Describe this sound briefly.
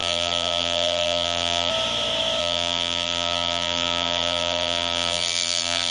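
Massey Ferguson 385 tractor's diesel engine running steadily while its front-mounted hydraulic tree trimmer spins a row of circular saw blades through tree branches, giving a continuous mechanical hum and whine.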